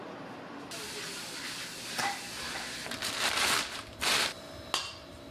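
Kitchen handling sounds: a few short swishing noises and a sharp click. Near the end an egg is tapped against the rim of a stainless steel mixing bowl, which rings briefly.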